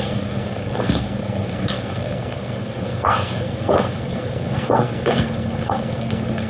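Sheets of patterned designer paper being handled and shuffled by hand: about five short papery flicks and taps from about halfway through, over a faint steady hum.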